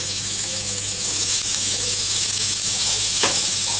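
Sliced onions sizzling in hot oil in an aluminium kadai as they are stirred with a steel ladle, with a single sharp knock about three and a half seconds in.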